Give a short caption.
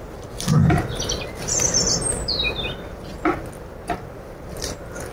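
Near quiet outdoors.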